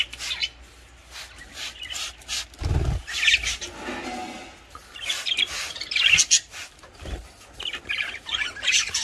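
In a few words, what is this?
spray bottle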